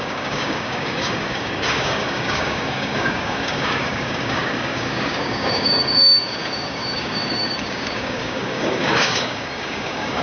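CSX coal hopper cars rolling past: a steady rumble of steel wheels on rail, with a few sharp clacks. About five seconds in, a thin high wheel squeal rings for a couple of seconds.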